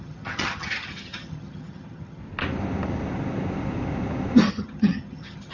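Lecture-room noises: a few short rustles, a steady hiss that starts suddenly about two seconds in, and several sharp knocks near the end.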